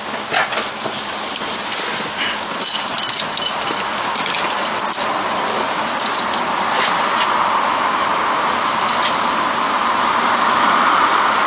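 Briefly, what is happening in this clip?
A bunch of car keys jangling and clicking at the ignition of a Toyota AE86, in irregular clusters of metallic clinks.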